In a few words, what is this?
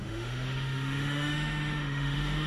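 snowmobile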